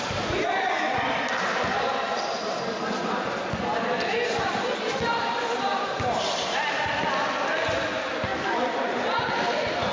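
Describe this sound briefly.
A basketball bouncing and thudding on an indoor court, with repeated short impacts through a streetball game, amid players' voices and shouts in a large reverberant hall.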